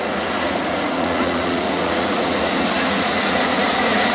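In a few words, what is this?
kart engine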